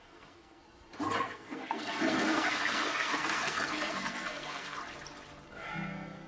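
Toilet flushing: a rush of water starts about a second in, swells, then dies away over a few seconds.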